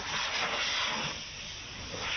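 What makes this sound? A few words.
pressure washer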